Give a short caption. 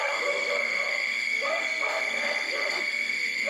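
Nursing puppies whimpering in a string of short, pitched cries, each sliding down in pitch, with a steady high tone underneath.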